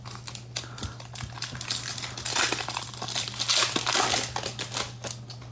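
Foil wrapper of a Contenders basketball card pack crinkling and tearing as it is ripped open by hand, in irregular bursts that are loudest in the middle. A low steady hum sits underneath.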